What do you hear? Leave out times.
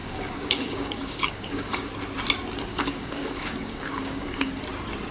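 A person chewing a soft mouthful of rice and red pepper with the lips closed.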